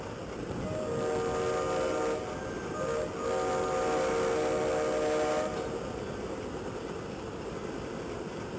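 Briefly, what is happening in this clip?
Locomotive air horn sounding several notes at once in two groups of blasts.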